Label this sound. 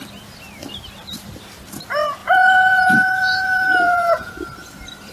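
rooster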